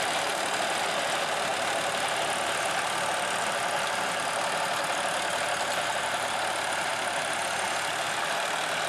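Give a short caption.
John Deere 5310 tractor's three-cylinder diesel engine running steadily under load while its PTO-driven Swan rotavator tills the soil.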